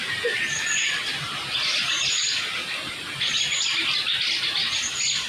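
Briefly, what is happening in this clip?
Wild birds chirping and calling over one another in a steady chorus.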